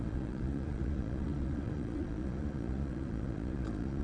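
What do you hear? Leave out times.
Airbus A320 cabin noise from a window seat beside the wing: the steady rumble of the engines and rushing air during the approach to landing, with a low hum running under it.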